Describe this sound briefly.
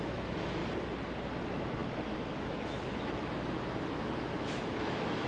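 Steady rumble of idling semi trucks, an even noise with no distinct events apart from a couple of faint ticks.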